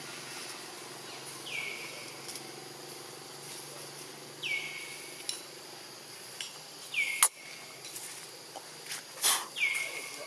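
A bird calling over and over, each call a note that slides down and then levels off, repeated about every two and a half seconds. A sharp click about seven seconds in, and a short scraping burst near the end. A faint steady low hum runs underneath.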